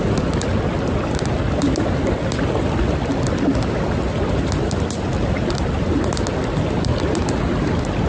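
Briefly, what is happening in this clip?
Small stick campfire crackling with sharp, scattered pops and snaps over the steady rush of a fast-flowing creek.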